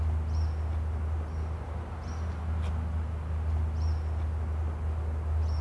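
A small bird giving short, high chirps, four times at an even pace of about one every second and a half, over a steady low hum.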